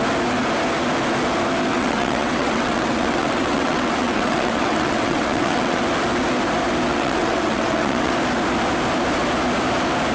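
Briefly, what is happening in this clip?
Textile spinning-mill machinery running: a loud, steady drone of several constant hums over a dense hiss.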